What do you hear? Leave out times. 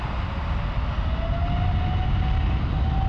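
Airbus A330neo's Rolls-Royce Trent 7000 turbofans running up to takeoff thrust.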